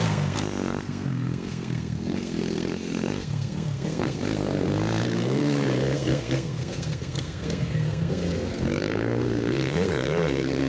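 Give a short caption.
Enduro motorcycle engines revving as bikes ride past close by, the pitch rising and falling repeatedly with the throttle.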